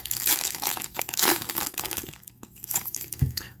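Foil wrapper of a baseball card pack crinkling and tearing as it is opened, in a run of irregular crackles.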